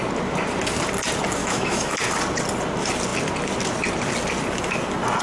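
Eating sounds: chewing, with scattered sharp clicks and crackles from handling food with chopsticks and fingers, over a steady background hiss. There is a soft rustle near the end as a lettuce leaf is handled.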